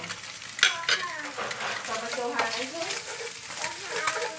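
Wooden spatula stirring and scraping scrambled egg and diced meat around a hot nonstick frying pan while the food sizzles, with a sharper knock of the spatula against the pan just under a second in.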